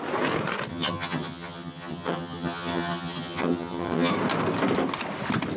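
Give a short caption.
Wind and water rushing along a sailboat's hull under sail, with scattered sharp knocks and clatters throughout.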